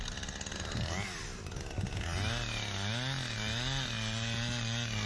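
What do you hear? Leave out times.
Small two-stroke engine revving.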